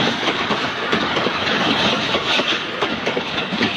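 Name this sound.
passenger train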